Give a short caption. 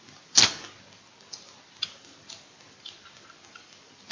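Small plastic objects being handled on a wooden desk, clicking and knocking as they are picked up and set down.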